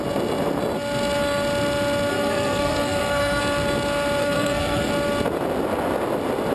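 Onboard sound of a Multiplex EasyStar model plane in flight: a steady rush of airflow over the camera, with a steady electric motor and propeller whine that starts about a second in and stops about two seconds before the end.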